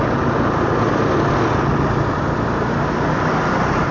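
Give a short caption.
Motorbike engine running steadily with road and traffic noise, heard from the rider's seat while riding slowly in traffic.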